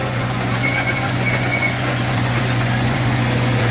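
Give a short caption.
Kobelco SK03 excavator's diesel engine running steadily as the machine works the soil, with a wavering higher tone over the low engine note.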